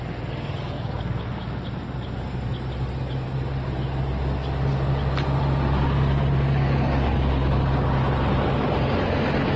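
Low engine drone that grows louder through the middle and fades near the end.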